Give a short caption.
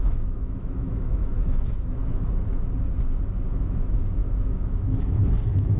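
Daihatsu Wake kei car driving: a steady low engine and road rumble that changes abruptly in character a few times.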